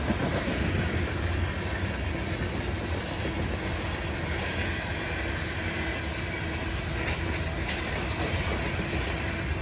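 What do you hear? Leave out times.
Loaded ore hopper cars of a freight train rolling past.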